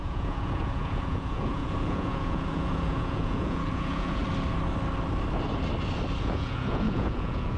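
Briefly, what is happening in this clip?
KTM Duke 200 motorcycle's single-cylinder engine running while the bike is ridden on the open road, mixed with wind buffeting the microphone.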